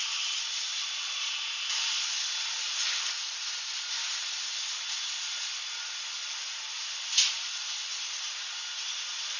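A steady high-pitched hiss with no low sound in it, and one short sharp sound about seven seconds in.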